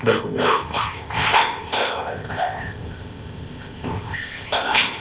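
Dishes and metal utensils clattering at a kitchen counter: irregular clinks and knocks, bunched in the first two seconds and again near the end, over a faint steady hum.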